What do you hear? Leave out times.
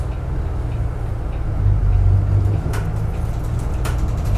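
City bus heard from inside the cabin at the front, pulling away and driving: a steady low engine and drivetrain hum that swells and eases with the throttle, over road noise.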